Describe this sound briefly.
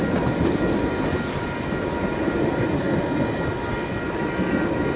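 Heritage diesel-hauled passenger train passing a level crossing.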